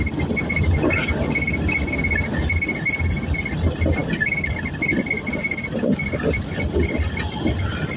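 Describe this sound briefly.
Car interior noise while driving slowly: a low engine and road rumble, with a rapid, high-pitched pulsing chirp running alongside it.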